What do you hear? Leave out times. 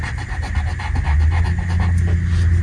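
Colored pencil rubbing back and forth on paper as a small picture is colored in: a faint, rapid scratching.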